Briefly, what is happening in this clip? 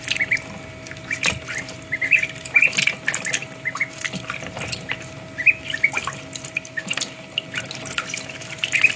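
Ducklings peeping in short, high calls while paddling and dabbling in a shallow tray of water, with small splashes, drips and knocks scattered through.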